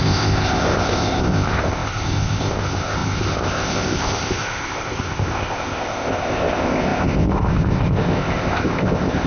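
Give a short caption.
Heavy diesel truck engines labouring on a steep grade: a dump truck pulls past with its engine note rising.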